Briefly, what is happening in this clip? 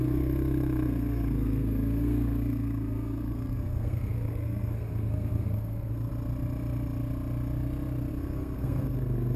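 Yamaha TW200's single-cylinder four-stroke engine running steadily at low trail speed, its pitch wavering a little, with some clatter from the bike on rough ground.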